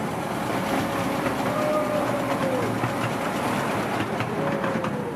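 Miniature railroad cars running along the track, a steady rattle with frequent clicks from the wheels and rail joints. A thin squeal slides down in pitch twice, about two and a half seconds in and again near the end, from the wheels on a curve.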